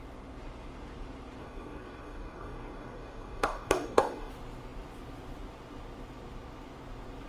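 Three sharp plastic clicks in quick succession, about a third of a second apart, near the middle, from the plastic housing of a ParaZero SafeAir parachute unit being handled during repacking. Low room hum underneath.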